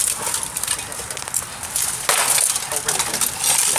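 Steel plate armour clanking and weapons striking armour and shield during armoured combat, with scattered metallic clinks and one hard strike about two seconds in.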